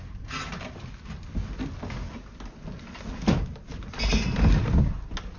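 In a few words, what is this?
packaging handling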